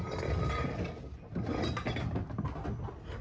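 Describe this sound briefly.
Metal clanking and scraping as a bare car body with no wheels or suspension is forced up onto a trailer, with a low rumble throughout.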